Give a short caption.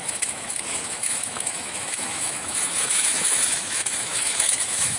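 Dry peony stems being cut off at ground level, with several short snips and the crackling rustle of dry stalks and leaves as they are handled. A steady high hiss runs underneath.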